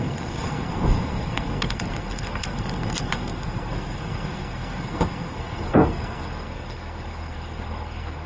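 Inside a parked car at night, a steady low rumbling noise runs under scattered light clicks and taps. About six seconds in comes one sharp, loud thump.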